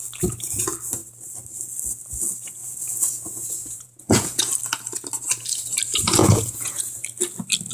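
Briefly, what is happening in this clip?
Handling noise from a cardboard doll box and its packaging as a doll is worked out of it.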